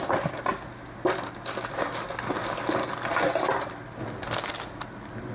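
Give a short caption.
Foil wrapper of a 2013 Elite football card pack being torn open and crinkled by hand.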